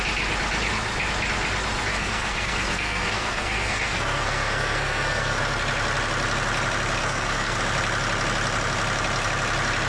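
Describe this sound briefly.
1964 Massey Ferguson 35X tractor's Perkins three-cylinder diesel engine running steadily just after starting, now fed by a newly fitted fuel lift pump.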